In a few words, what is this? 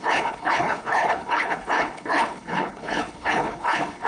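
spoon stirring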